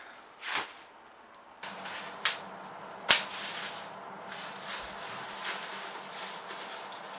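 Bubble wrap rustling and crinkling as it is pulled off a metal part, with three sharp pops, the loudest about three seconds in.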